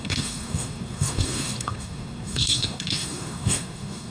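Rubber loom bands being stretched and laid across the plastic pegs of a Rainbow Loom: a few light clicks and short rustles, the loudest a little past halfway.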